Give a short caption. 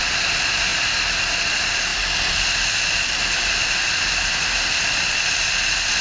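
Wind rushing over the microphone and a Honda sportbike's engine running at a steady cruising speed, with no shifts or revs.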